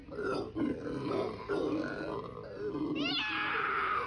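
Black howler monkeys calling: a run of deep, guttural, repeated grunting calls. About three seconds in, a sharply rising, louder and rougher cry follows.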